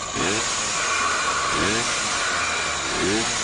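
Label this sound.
motorcycle engine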